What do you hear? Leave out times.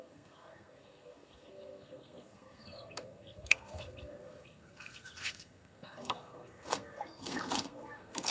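Dry palm leaves and kindling sticks being handled and set alight.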